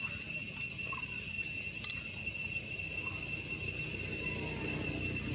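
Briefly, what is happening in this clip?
Steady high-pitched insect drone, like a chorus of cicadas or crickets, holding several unchanging pitches, over a low steady rumble.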